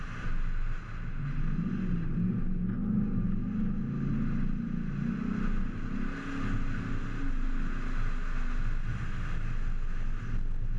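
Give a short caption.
A 4x4's engine running under load as it drives on a sandy dirt track, heard from a camera mounted on the hood, with wind noise on the microphone.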